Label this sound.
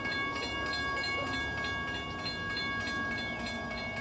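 crossing bell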